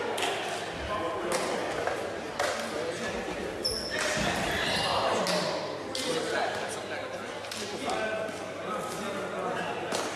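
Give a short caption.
Sharp knocks and thuds from kicks of the shuttlecock and players' footwork, echoing in a large sports hall. Indistinct chatter from players and spectators runs underneath, with no clear words.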